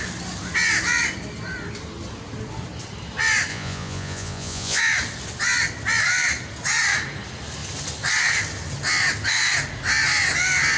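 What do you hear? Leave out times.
Crows cawing over and over: dozens of short calls, often in quick runs.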